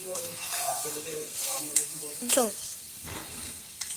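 Metal spoon stirring and scraping fried black chickpeas in a steel kadhai, with a light sizzle as they fry.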